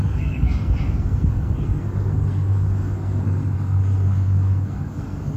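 Outdoor ambience: a low steady rumble that eases off about four and a half seconds in, with one short thump about a second in and a few faint chirps near the start.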